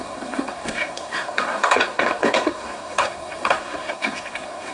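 DeWalt hand screwdriver backing small screws out of a circuit board mounted in a plastic cooktop housing: a run of irregular clicks and ticks as the bit and screws turn.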